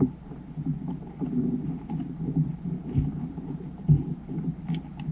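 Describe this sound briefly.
Muffled underwater ambience heard through a camera's waterproof housing: an uneven low rumble of moving water, with three dull knocks.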